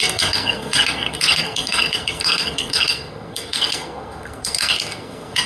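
Metal spoon stirring gelatin and water in a small porcelain bowl, clinking against the bowl's sides in quick, irregular taps with short pauses.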